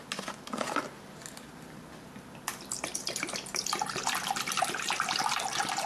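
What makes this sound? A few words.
pouring water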